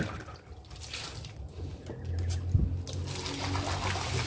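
Water splashing around a plastic cup, then a stream gushing from a pipe onto a wet concrete floor as the cup is rinsed under it, the flow noise getting louder over the last second or two.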